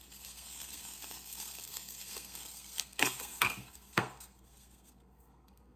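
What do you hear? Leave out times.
Plastic bubble wrap crinkling as it is handled and peeled off a small bottle.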